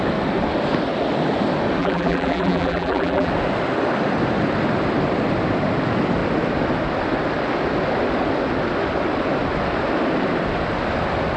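River rapids rushing over rocks close by: a steady, unbroken wash of white water.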